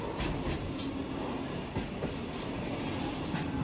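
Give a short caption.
A train passing close by: a steady rumble.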